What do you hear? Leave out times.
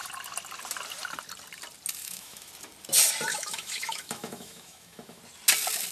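Camp dinner preparation.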